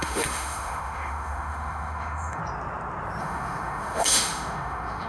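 Two sharp cracks of a golf driver striking a golf ball off the tee, one about half a second in and another nearly four seconds later.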